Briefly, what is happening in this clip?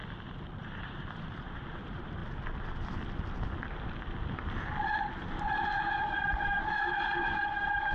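Mountain bike rolling down a gravel track, tyres crunching with wind on the microphone.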